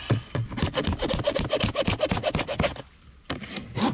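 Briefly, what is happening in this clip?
Knife chopping scallion and green pepper, the blade striking the cutting board in quick strokes.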